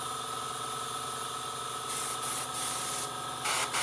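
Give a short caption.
Small airbrush compressor running with a steady hum while a Neo airbrush gives several short bursts of spray hiss.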